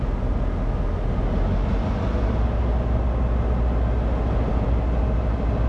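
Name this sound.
diesel locomotive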